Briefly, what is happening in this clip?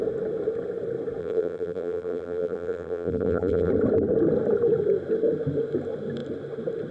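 Scuba regulator breathing heard underwater.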